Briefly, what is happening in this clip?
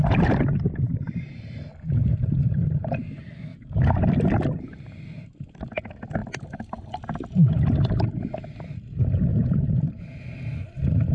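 A diver breathing underwater.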